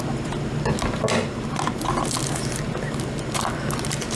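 Scissors snipping at the plastic tag fastener on a small hard-plastic toy, with handling of the plastic between cuts. There are a few sharp clicks, the loudest about a second in.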